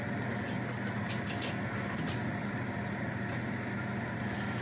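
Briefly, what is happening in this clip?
A steady low hum runs throughout, with a handful of sharp clinks and taps of a ceramic bowl and spatula against a stainless steel pot as garlic slices and cumin seeds are tipped into the oil.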